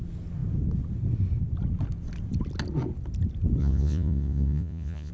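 Wind buffeting the microphone and water moving around a kayak, with a run of clicks and knocks from about one and a half seconds in.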